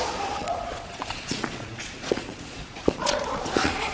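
Footsteps on a debris-strewn concrete floor: a scatter of irregular steps and scuffs.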